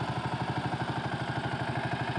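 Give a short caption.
Kamco Super DI 12 hp power tiller's single-cylinder diesel engine running steadily under load as its rotary tiller digs dry soil.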